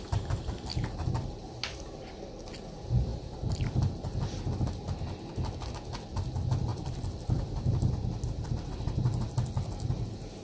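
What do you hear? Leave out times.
Stippling brush dabbing paint onto a canvas: an uneven run of faint soft taps and light clicks.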